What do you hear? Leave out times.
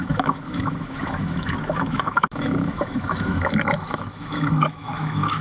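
Water splashing and lapping against a kayak hull as it moves across choppy open water, irregular and continuous.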